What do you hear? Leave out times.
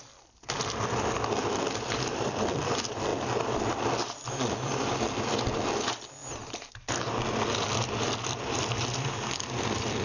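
Immersion (stick) blender running in a bowl, puréeing a thick mash of citrus fruit, garlic and honey. Its motor runs steadily and loudly, switched off briefly several times and started again.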